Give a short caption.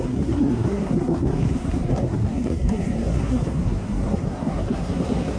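Wind buffeting the microphone on a boat at sea, a steady low rumble with gusts, over the rush of choppy sea water.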